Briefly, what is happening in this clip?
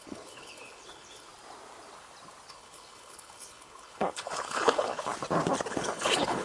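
Water splashing in irregular bursts as a hooked chub thrashes at the surface and is brought to the net beside an inflatable packraft.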